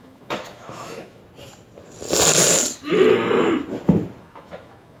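A boy with a mouthful of chewy candy lets out a loud rush of breath about two seconds in, followed by a short, wavering throaty vocal sound.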